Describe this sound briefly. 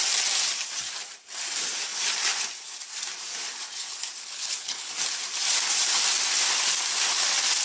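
Crumpled brown packing paper crinkling and rustling continuously as a pig roots and burrows through it with its snout.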